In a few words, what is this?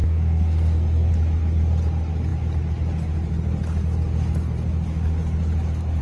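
motorboat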